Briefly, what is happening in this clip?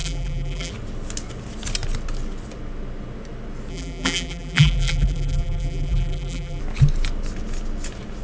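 Trading card packs and wrappers being handled and opened: irregular snips, tearing and crinkling of wrappers, with scattered sharp clicks and a few dull thumps on the table.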